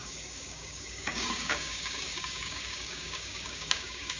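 Diced garlic and green onions sizzling in hot oil in an Instant Pot's steel inner pot on sauté mode. The sizzle swells about a second in as the green onions are tipped in, and two light clicks come near the end.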